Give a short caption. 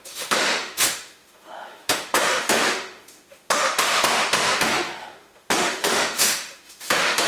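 Hammer tapping on the rim of an 8-inch sheet-metal stove pipe, driving it into the chimney opening. It comes in runs of rapid strikes with short pauses between them.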